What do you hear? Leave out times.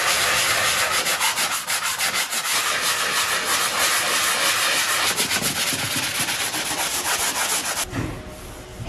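Hand-sanding dried joint compound on a drywall patch, a scratchy rasp in quick repeated strokes.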